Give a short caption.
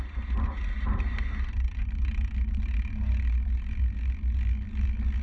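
Wind buffeting the camera microphone with a steady low rumble, and the rattle and clatter of a mountain bike riding fast over rough forest ground and grass.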